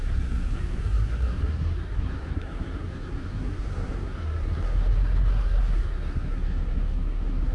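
Road traffic: a car going by, with a steady low rumble of engine and tyre noise.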